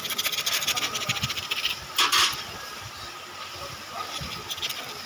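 A knife scraping the fibrous pulp of a ripe palmyra palm fruit: a fast, rasping scrape that fades out about two seconds in, then one short, louder rasp, then only faint scraping.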